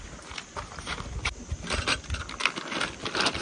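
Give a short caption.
A nylon stake pouch rustling and the metal tent stakes inside it clinking as it is rolled up and set down on gravel, heard as a string of short, irregular rustles and clicks.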